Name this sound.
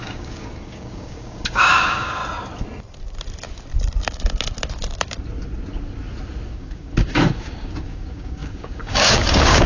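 firewood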